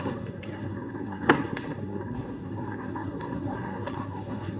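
Spaghetti sauce simmering and bubbling in a stainless steel pot as it is stirred with a wooden spoon, a steady patter of small pops and crackles. One sharp knock about one and a half seconds in.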